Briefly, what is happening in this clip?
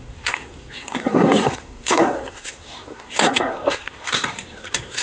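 Split firewood chunks being set and stacked into a small folding steel stove: a series of irregular wooden knocks and clattering rattles against the thin metal walls.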